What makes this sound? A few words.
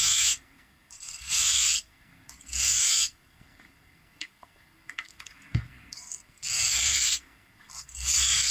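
whetstone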